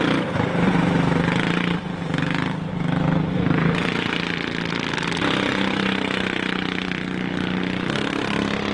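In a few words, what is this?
race car engine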